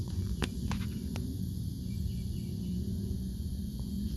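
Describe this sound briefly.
Outdoor woodland ambience: a steady high-pitched insect chorus over a continuous low rumble.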